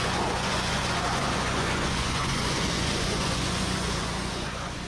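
Gas pressure washer with a Honda GX200 single-cylinder engine running steadily under the hiss of its high-pressure water jet spraying onto a tractor's bodywork, fading out near the end.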